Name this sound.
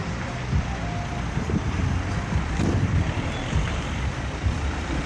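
traffic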